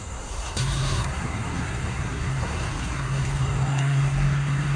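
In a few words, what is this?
insect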